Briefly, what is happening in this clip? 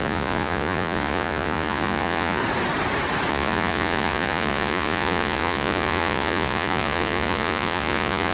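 Rushing water of a fast river in a rocky canyon and of a waterfall.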